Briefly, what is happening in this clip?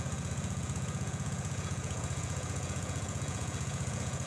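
Garden tractor engine running steadily under load as it pulls a weight-transfer sled.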